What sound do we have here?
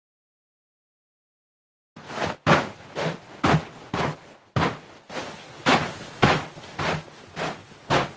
FX Footsteps Sand or Snow 01
foot, footstep, shoe, step, walk